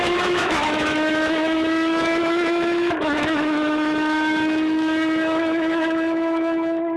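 Sports-prototype race car engine at high revs, accelerating hard up a hill-climb course. It shifts up twice, about a half and three seconds in, and after each shift the pitch climbs slowly. The note fades near the end.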